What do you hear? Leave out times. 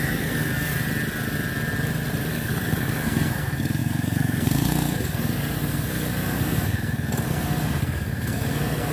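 Small motorcycle engine running steadily as the bike rides along a rough dirt path.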